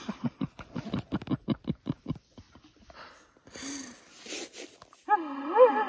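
Elk call blown through a bugle tube by a hunter: a short pitched call at the start, a run of quick rhythmic pulses, about five a second, then a wavering call near the end. These are amateur elk bugling attempts.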